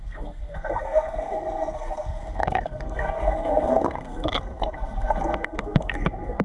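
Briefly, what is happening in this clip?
Water gurgling and rushing, muffled as heard from underwater beside a stand-up paddleboard, with scattered small clicks and bubble pops.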